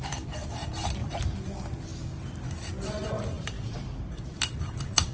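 Cleaver blade scraping and cutting into the thick skin and flesh of a porcupine pufferfish on a plastic cutting board: a run of short rasping strokes, with two sharp clicks near the end.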